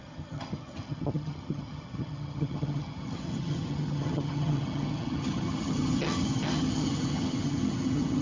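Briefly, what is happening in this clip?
Bombardier Omneo Premium (Regio 2N) double-deck electric train running into the platform, its wheels clicking over rail joints and growing louder as it passes close.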